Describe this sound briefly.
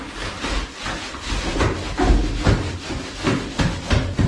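Paint roller on a long pole rolling wall paint over a plaster wall: a repeated rasping rub with each back-and-forth stroke.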